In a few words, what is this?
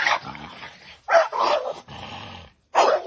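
dog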